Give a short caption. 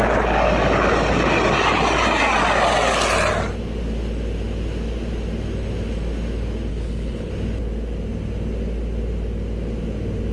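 The Avro Anson's twin Armstrong Siddeley Cheetah radial engines running steadily, heard from inside the cabin as a low, even drone.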